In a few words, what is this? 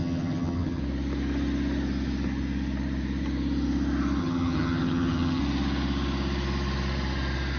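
turboprop aircraft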